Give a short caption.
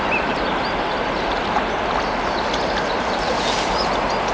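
River water rushing steadily over a shallow riffle.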